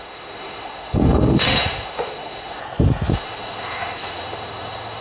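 Thick tomato purée boiling in a clay pot, with dull, low plops and knocks: a longer one about a second in and a quick pair about three seconds in.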